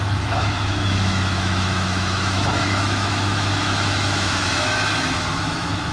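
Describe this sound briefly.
Komatsu PC300 hydraulic excavator's diesel engine running steadily. It swells louder a few times as the boom and swing are worked.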